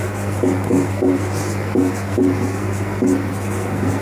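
Marker pen writing on a whiteboard: about six short squeaks at irregular spacing as the letters are stroked out, over a steady low hum.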